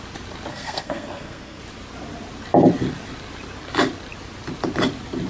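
Carving knife whittling basswood: a few short, separate slicing cuts into the wood, mostly in the second half.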